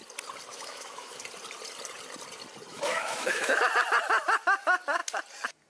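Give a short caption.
Pool water churning and splashing as a swimmer surges up out of it.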